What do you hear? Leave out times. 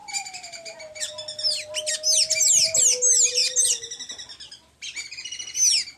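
Caged sanhaço (pipira azul, a Thraupis tanager) singing.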